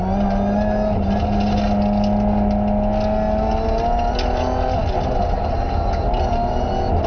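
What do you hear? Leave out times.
BMW 325 Group A rally car's straight-six engine at stage pace, heard inside the cabin, its pitch climbing and dropping again and again as it revs through the gears and lifts for corners, with scattered sharp clicks over it.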